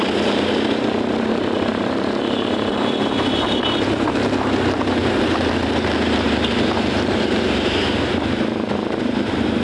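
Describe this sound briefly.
Motorbike riding through traffic: a steady loud rush of engine and wind noise on the microphone.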